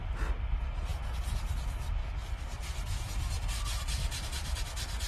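Tissue rubbed back and forth over charcoal on drawing paper to blend the shading into an even layer: a soft, continuous rubbing made of many fine, quick scratchy strokes.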